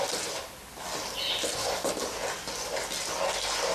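Hands mixing a wet, sticky sourdough roll dough in a stainless steel bowl: faint, irregular squishing with small knocks, with a brief lull a little under a second in.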